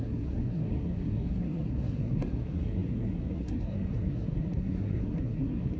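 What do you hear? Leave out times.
Steady low rumble of airliner cabin noise inside an Airbus A320neo, from its engines and the airflow over the fuselage, in cruise-to-descent flight. A faint steady hum runs under it.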